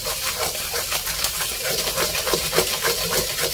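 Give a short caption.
Coconut sugar and lard bubbling and sizzling in a pan over low heat as the sugar cooks down toward caramel: a steady, fine crackle of many small pops.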